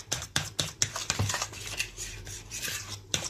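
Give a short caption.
Thick batter being beaten with a metal utensil in a stainless steel bowl.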